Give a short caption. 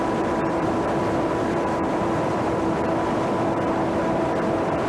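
Electric motor and propeller of a homemade radio-controlled airplane running at a constant speed.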